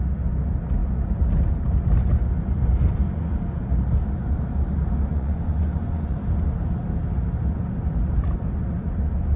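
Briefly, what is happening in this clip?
Moving car: a loud, steady low rumble of road and wind noise.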